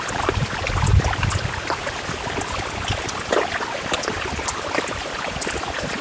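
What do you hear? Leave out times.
Heavy rain falling, a steady hiss full of small drop taps.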